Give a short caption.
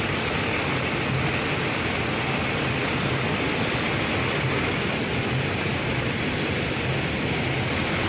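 Combine harvester running steadily at close range while unloading soybeans through its auger spout into a tractor trolley: a dense, even machine noise with no breaks.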